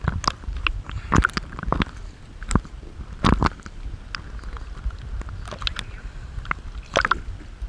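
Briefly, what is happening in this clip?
Choppy waves sloshing and slapping against a camera held at the waterline.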